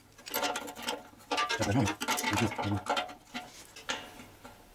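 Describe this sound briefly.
Small, irregular metal clicks and taps from hands fitting the parts of a motorcycle fuel tap back together.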